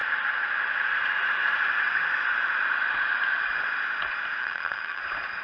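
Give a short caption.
Steady mechanical running noise from the fire engines at the scene, even throughout, with a few short knocks of equipment being handled.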